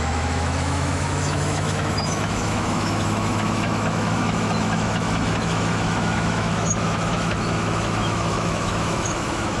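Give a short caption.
CAT D7G bulldozer's diesel engine running under throttle.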